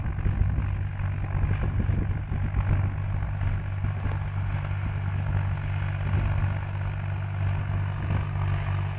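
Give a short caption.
Ursus C-360 3P tractor's diesel engine running steadily under load while pulling harrows across dry ploughed ground, with a constant low engine note.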